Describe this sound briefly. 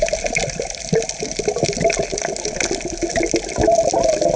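Underwater sound picked up by a camera submerged in the sea.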